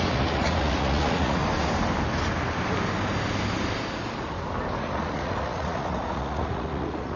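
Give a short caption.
Road traffic: a city bus drives past close by and a motorcycle passes.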